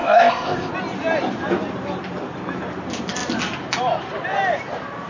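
Indistinct voices calling out in short phrases, with a few sharp clicks about three to three and a half seconds in.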